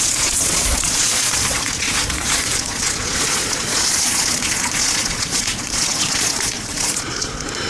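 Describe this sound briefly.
Hands in thin disposable plastic gloves peeling a soy-sauce-marinated raw shrimp: the gloves crinkle and the shell cracks and tears in many small, irregular clicks and crackles.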